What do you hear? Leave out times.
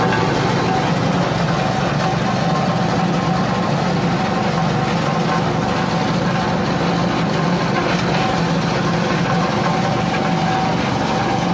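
Small petrol engine running steadily, driving a coconut husk grinder as it shreds husk into coir fibre and cocopeat. The sound is even throughout, with a constant hum and a few steady tones.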